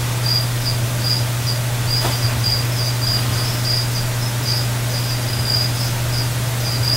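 A cricket chirping in short pulses at one high pitch, two or three a second, over a steady low hum.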